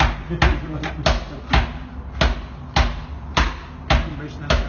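Hand hammers striking a wooden board laid on top of the brickwork of a brick bread oven, two men taking turns so that sharp knocks fall about twice a second. They are knocking the oven's last brick into place.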